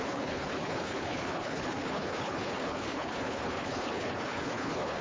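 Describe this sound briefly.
Sliced onions sizzling steadily in hot oil in a cooking pot.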